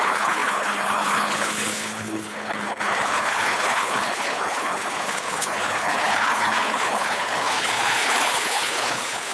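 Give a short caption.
Steady rush of swollen, fast-flowing floodwater mixed with traffic on a wet road: the tyre hiss and engine hum of cars passing by, the hum rising and falling as they come and go.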